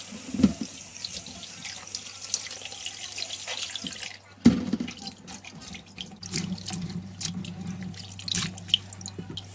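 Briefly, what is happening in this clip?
Kitchen tap running into a stainless steel sink as fruit and vegetables are rinsed under the stream, with a few sharp knocks as produce and a bowl are handled.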